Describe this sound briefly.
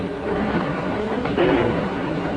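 Battle sounds: a few sharp shots.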